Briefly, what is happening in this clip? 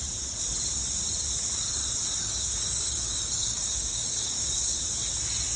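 Steady, faint high-pitched chirring of insects in the open air.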